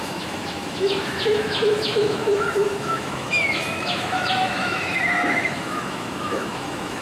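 Wild birds calling over a steady outdoor background. About half a second in comes a short run of low hooting notes, mixed with quick high chirps. Twice, about three and a half seconds in and again near the end, a whistled phrase sweeps down and then wavers into a trill.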